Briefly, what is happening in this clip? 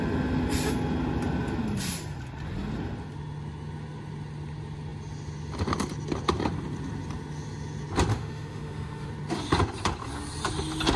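Mack LR garbage truck's diesel engine idling.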